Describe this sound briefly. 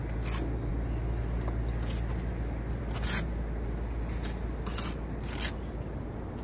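Small trowel scooping cement plaster from a plastic bowl and scraping it onto a crumbling wall, in about ten short, irregular scrapes.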